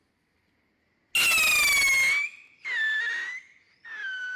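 Funke 3-stage Triller rocket whistling as it climbs: three howling whistles one after another, starting about one and a half seconds in, each lower and quieter than the one before, with short breaks between the stages.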